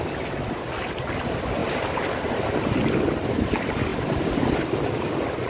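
Shallow surf washing over the sand, with wind buffeting the microphone.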